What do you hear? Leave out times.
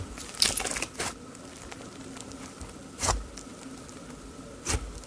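Thick slime being pressed and kneaded by hand, giving off irregular sharp pops and crackles.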